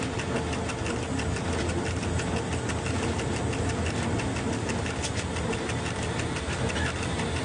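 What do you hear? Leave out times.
Cab noise of an FS E.636 electric locomotive running along the line: a steady mix of traction-motor drive and wheels on the rails, with a constant hum and fine rattling.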